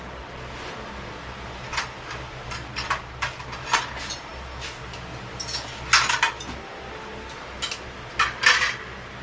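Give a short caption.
Plates and cutlery clinking and clattering now and then as a meal is served and eaten.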